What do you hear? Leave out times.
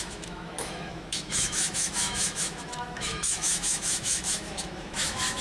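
A metal tractor hydraulic-pump part rubbed by hand on an abrasive sheet over a flat steel plate, lapping its face flat.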